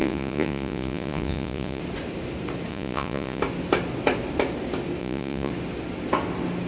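Steady low machinery hum with about ten irregular sharp knocks and taps, the kind made by work on metal parts.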